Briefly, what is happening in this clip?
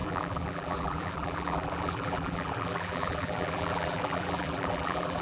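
Massey Ferguson 750 combine harvester working flat out cutting and threshing wheat: a steady, unbroken engine and machinery drone with a low hum and a higher whine.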